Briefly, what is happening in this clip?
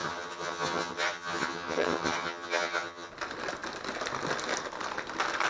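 Pieces of sausage sizzling steadily in a frying pan.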